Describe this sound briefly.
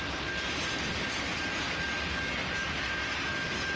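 Freight train of empty centerbeam flatcars rolling steadily past a level crossing, wheels rumbling and rattling on the rails.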